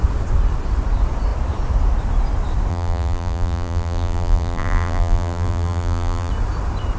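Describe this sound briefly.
Outdoor ambience.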